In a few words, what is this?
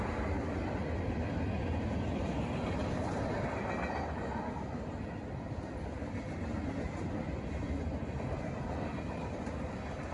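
freight train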